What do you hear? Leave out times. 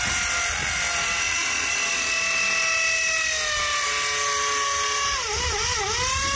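Handheld electric drill running in long bursts while drilling at a window grill, its motor whine sagging and recovering in pitch as it bites under load.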